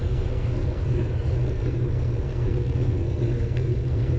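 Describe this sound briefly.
Steady loud rumble of wind and road noise on a handlebar-mounted camera on a moving bicycle, with a few light clicks.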